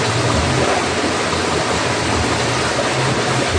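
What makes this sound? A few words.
dog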